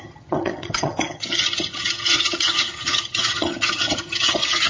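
A glass storage jar's wire-clip lid is opened with a few sharp clicks, then metal coffee capsules rattle and clink against the glass as a hand rummages through them.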